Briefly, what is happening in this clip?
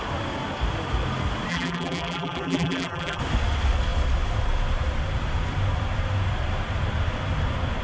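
Rider sliding down an enclosed plastic tube waterslide: rushing water and the body skimming the tube make a loud, steady rushing noise with a deep rumble throughout.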